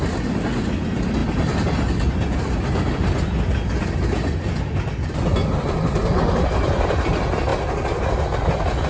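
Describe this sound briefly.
Freight cars of a Union Pacific train, covered hoppers and refrigerated boxcars, rolling past with a steady rumble and wheels clicking over rail joints.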